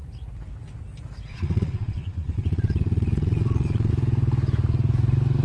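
A small engine starts up loud about one and a half seconds in and runs steadily with an even low chugging.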